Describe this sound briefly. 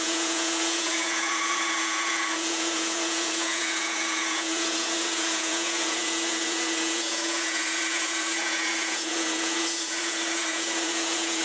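Belt sander running steadily together with a shop vacuum.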